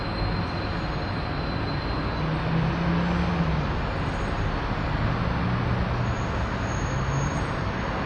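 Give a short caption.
Steady outdoor background noise of a large railway yard and surrounding traffic, with no single event standing out.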